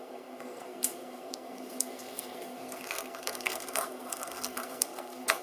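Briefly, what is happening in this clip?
Hand deburring tool's swivel blade scraping and clicking against the edge of a drilled hole in a steel profile tube as it chamfers the hole from the inside.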